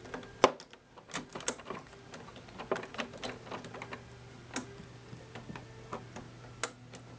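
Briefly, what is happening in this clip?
Irregular plastic clicks and snaps of ink cartridges being pressed into the print head carriage of a Canon PIXMA MG5420 inkjet printer.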